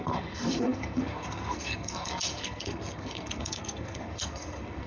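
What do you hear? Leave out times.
Plastic spoon stirring red jelly liquid in a clear plastic container.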